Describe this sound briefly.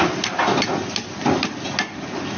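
Irregular knocks and sharp cracks of a cleaver and knife chopping through lobster shell on a thick wooden chopping block.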